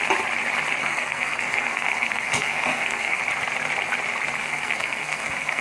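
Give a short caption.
Chicken curry with freshly added gongura (sorrel) leaves sizzling in a clay pot, a steady hiss with a few faint crackles.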